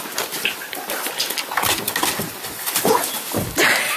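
Seven-week-old Redbone Coonhound puppies scrambling and scuffling about, their movement giving a run of small clicks and scrapes. One puppy gives a brief whine about three seconds in, and there is a loud knock near the end.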